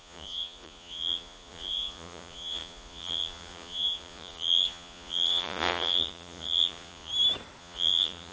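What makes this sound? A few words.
osprey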